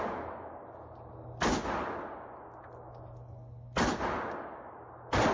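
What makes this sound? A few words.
pistol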